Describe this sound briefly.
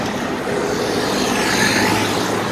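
Night-time street traffic.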